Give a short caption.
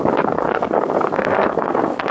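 Wind blowing across the microphone over choppy harbour water: a steady, rough rushing that swells and dips, with frequent small crackles.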